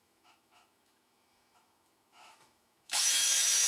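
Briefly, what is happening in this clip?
Cordless drill pre-drilling pilot holes in a wooden spar.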